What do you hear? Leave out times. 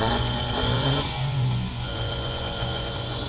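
Small two-stroke outboard motor running just after being started on a little choke.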